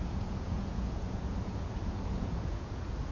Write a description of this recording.
Glider pilots take off with the help of a cable winch and in between take off and land small aircraft